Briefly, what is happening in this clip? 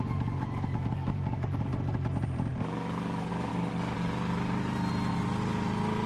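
A snowmobile engine running steadily at an even pitch while travelling over snow, heard from on board.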